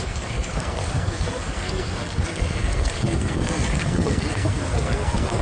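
Wind buffeting a phone microphone as a steady low rumble, with a short rustle of handling right at the start and faint voices of people nearby.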